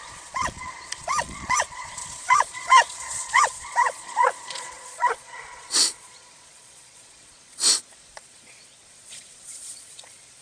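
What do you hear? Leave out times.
Canine yelping.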